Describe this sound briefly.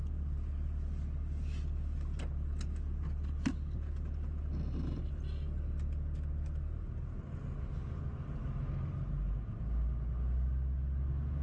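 Truck engine heard from inside the cab.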